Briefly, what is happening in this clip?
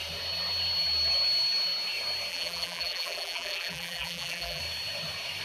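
Vacuum cleaner motor blowing air through a hose into a large inflatable vinyl whale: a steady high whine over rushing air.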